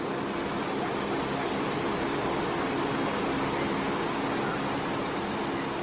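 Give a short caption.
Aircraft engine running steadily, a constant drone with a low hum, heard from inside the cabin in flight.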